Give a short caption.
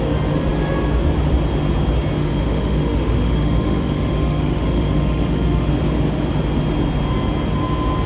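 Hiroden low-floor articulated tram (car 5101) standing at the platform.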